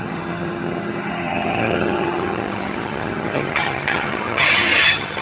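SBB electric passenger train coming in over the points: a steady low hum that sweeps in pitch, then two sharp clacks of the wheels a little before three and a half seconds in, followed by two bursts of harsh, hissing wheel-and-rail noise, the loudest part.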